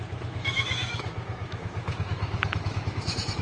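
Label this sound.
animal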